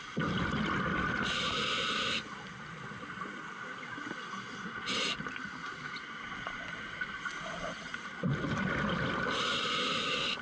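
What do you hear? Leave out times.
Scuba diver's regulator breathing, heard close.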